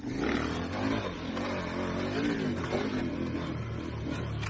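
Twin-cylinder adventure motorcycle engine running on a dirt trail, its revs rising and falling again and again as the throttle is worked. A few sharp clicks come near the end.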